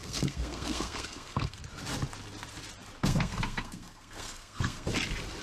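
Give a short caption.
Footsteps crunching and shuffling over dry leaves and rubble, with irregular sharp cracks and knocks as debris shifts and breaks underfoot.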